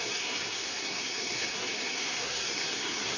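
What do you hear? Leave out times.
Steady rush of air around the canopy inside the cockpit of a Speed Astir sailplane in unpowered gliding flight. A faint, thin high tone that wavers a little in pitch comes and goes.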